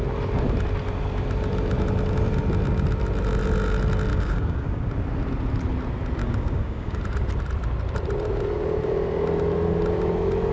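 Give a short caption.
Yamaha Zuma 125 scooter's single-cylinder four-stroke engine running under way, with wind rumble on the microphone.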